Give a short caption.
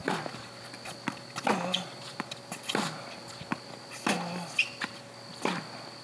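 Tennis ball being hit back and forth on a hard court.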